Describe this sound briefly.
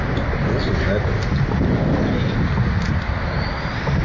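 Wind rumbling on the microphone of a camera mounted on an open slingshot ride capsule as it bobs on its cables.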